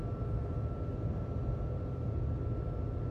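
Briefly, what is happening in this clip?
Train running at speed heard from the locomotive cab.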